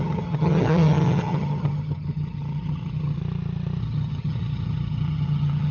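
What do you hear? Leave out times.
Yamaha XSR900's inline three-cylinder engine through an aftermarket Zard exhaust.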